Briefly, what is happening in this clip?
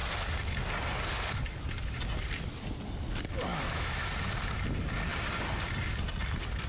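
Wind buffeting the GoPro's microphone during a fast downhill ski run, a steady low rumble.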